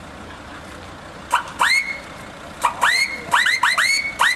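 A series of about nine shrill whistles in two quick bursts. Each one slides sharply up and then holds a high note for a moment.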